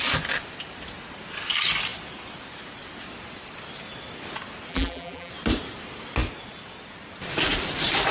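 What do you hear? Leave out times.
Hand work on logs.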